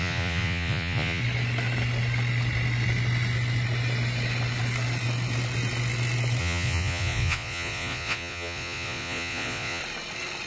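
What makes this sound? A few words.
motor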